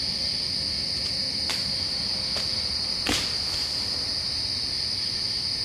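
Crickets and other night insects chirring steadily in a high pitch, with two faint ticks and then a single sudden sharp swish-like sound about three seconds in, which the recordist wonders may be something slashing with a branch.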